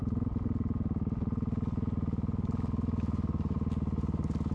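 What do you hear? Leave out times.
Honda CRF450L's single-cylinder four-stroke engine running steadily as the motorcycle rides a dirt trail, with a few short knocks along the way.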